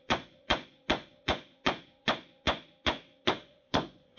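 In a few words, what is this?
hammer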